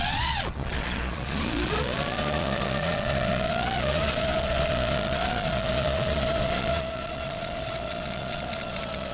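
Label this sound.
FPV drone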